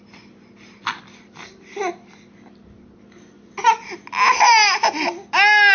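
A baby girl makes a few short babbling sounds, then about three and a half seconds in breaks into loud crying in long, rising-and-falling wails, upset at losing the pacifier to her twin.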